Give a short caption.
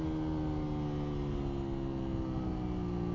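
A motor vehicle's engine running steadily while on the move, its pitch slowly rising and falling as it speeds up and slows down.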